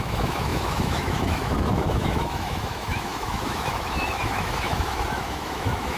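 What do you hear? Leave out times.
Rough surf breaking and washing up a sandy beach on the Sea of Azov, a steady rush of waves, with strong wind rumbling on the microphone and faint distant voices of bathers.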